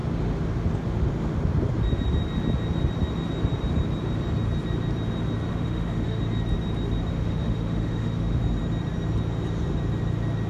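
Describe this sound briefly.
Double-deck electric passenger train standing at a platform, its onboard equipment and ventilation giving a steady low hum.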